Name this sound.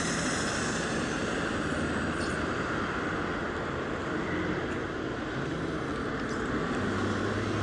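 fire engine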